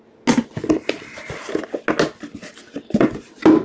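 A blade slitting the seal tape on a cardboard trading-card hobby box, then the box being handled and its lid opened: scraping with several sharp taps and knocks, the loudest about two seconds in and near the end.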